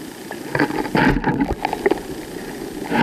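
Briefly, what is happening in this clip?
Muffled underwater handling noise from a camera held under the river: a steady hiss with irregular knocks, scrapes and short thumps of water and hands moving against the camera.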